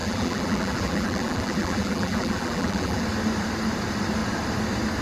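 Steady low mechanical hum with an even rushing noise, unchanging throughout.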